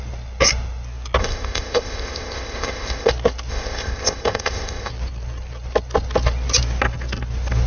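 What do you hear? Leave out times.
Phillips screwdriver backing out the bottom-cover screws of a Lenovo Legion 5 Pro laptop: scattered small clicks and taps of the metal tip on the screws and the plastic case.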